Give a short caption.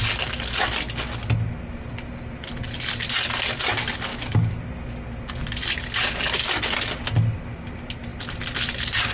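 Packs of trading cards being torn open and the cards handled.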